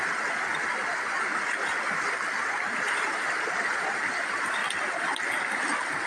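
Steady rush of floodwater pouring over a spillway.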